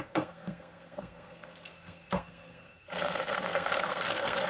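A wooden spoon stirring chicken in coconut milk in a non-stick wok gives a few short knocks and scrapes against the pan, the loudest about two seconds in. From about three seconds in, the curry simmers with a steady bubbling hiss.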